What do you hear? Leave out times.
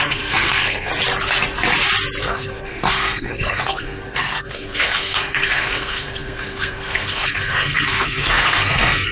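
A bare hand squeezing and mixing wet ground chicken and grated carrot in a plastic bowl: irregular sticky squishing, with small slaps and knocks against the bowl.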